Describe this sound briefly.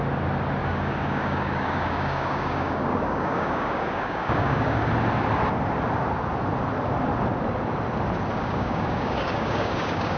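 Volvo tracked excavator's diesel engine working under load, its note rising and falling as the hydraulics drive the demolition grapple, over a steady noise of crunching building debris.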